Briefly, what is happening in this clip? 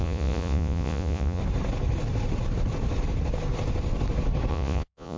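Passenger train running at speed, heard from inside the coach: a loud, steady rumble and rush of wheels on the rails and air.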